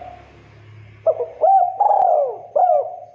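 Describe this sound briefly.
Spotted dove (tekukur) cooing.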